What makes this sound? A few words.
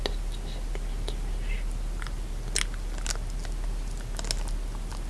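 plastic bag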